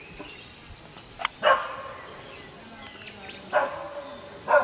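A dog barking: three short barks, the first about one and a half seconds in, the next two about a second apart near the end.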